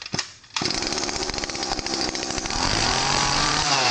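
A Yanmar 25cc two-stroke brush cutter engine starts suddenly about a second in and runs loud and sharp, its revs dropping near the three-second mark and then climbing again.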